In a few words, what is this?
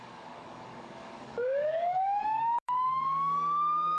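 fire truck siren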